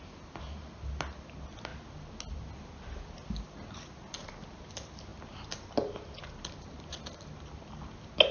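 A child eating ramen noodles with chopsticks, faint chewing and slurping with scattered small clicks, the sharpest near the end.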